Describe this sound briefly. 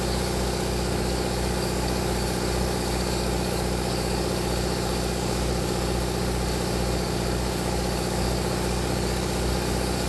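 1965 Owens generator's engine running steadily at a constant speed on a mix of compressed hydrogen and oxyhydrogen (HHO) gas.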